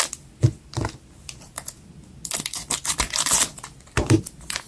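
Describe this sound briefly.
Foil trading-card pack wrapper crinkling and crackling as it is handled and snipped open with scissors, in three short spells with a pause in between.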